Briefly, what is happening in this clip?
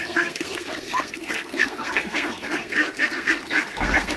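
A flock of farmyard fowl calling, many short overlapping calls at once.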